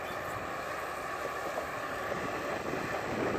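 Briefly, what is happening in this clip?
Timberpro 840B forwarder's diesel engine running steadily.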